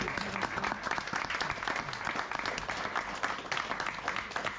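Audience of a few dozen people applauding, steady dense clapping.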